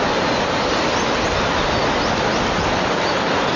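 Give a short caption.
Steady rush of sea surf breaking against the rocks at the foot of a sea cliff, heard from above.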